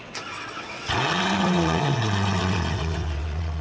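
Ferrari F12 Berlinetta's 6.3-litre V12 with an aftermarket exhaust starting up: after a short click, the engine catches about a second in, flares up in revs, then drops back and settles into a steady idle.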